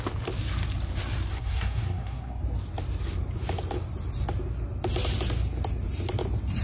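Rustling and crackling of dry grass and rice stalks brushed and trodden underfoot, with scattered light clicks, over a steady low rumble. The rustling is louder about four and a half seconds in and again near the end.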